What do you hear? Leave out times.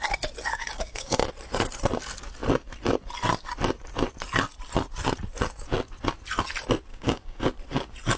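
Clear ice being bitten and chewed, a continuous run of sharp crunches and cracks, picked up close to the mouth by a clip-on microphone.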